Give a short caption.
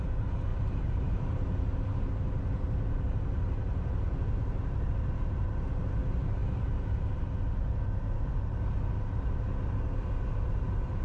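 Semi-truck's diesel engine running at a steady speed under road and tyre noise: a constant low rumble with an unchanging hum, as at highway cruising.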